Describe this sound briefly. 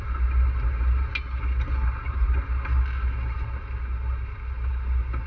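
ATV running steadily while riding over rough ground: a continuous deep rumble, with a few sharp clicks or knocks scattered through.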